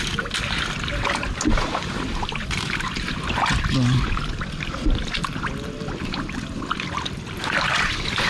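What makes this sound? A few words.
water slosh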